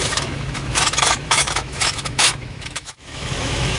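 Truck engine idling, with a quick series of sharp metallic clicks and scrapes over the first two and a half seconds. The sound almost cuts out about three seconds in, then the idle comes back.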